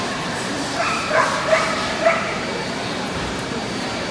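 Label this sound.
dog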